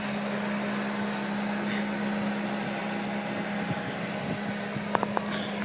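A motorboat engine running as a boat goes by: a steady drone that stops about five and a half seconds in, with a few short clicks shortly before.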